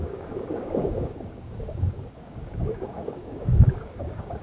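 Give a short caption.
Water rushing, sloshing and gurgling along the hull of a sailing yacht under way, in irregular surges, with gusts of wind buffeting the microphone.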